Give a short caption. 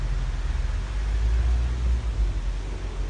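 Low, steady rumble of wind on the microphone, with a faint hiss.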